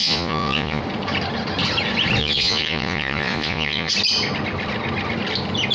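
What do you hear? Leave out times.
A small flock of caged Java sparrows calling, with short high chirps and chip notes coming irregularly throughout.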